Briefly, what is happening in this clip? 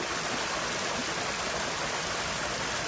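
Shallow woodland stream running over a flat rock slab.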